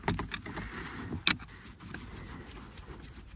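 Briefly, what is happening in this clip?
Scattered metallic clicks and clinks of hand tools and parts being handled while snowmobile carburetors are taken off.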